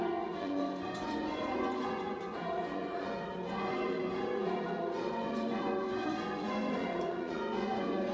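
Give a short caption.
English change ringing: a ring of church bells swung full circle by ringers on hand ropes, each bell striking in turn in steadily repeating descending sequences from the highest bell down to the lowest, heard from the ringing chamber beneath the bells.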